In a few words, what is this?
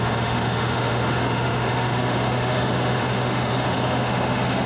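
car engine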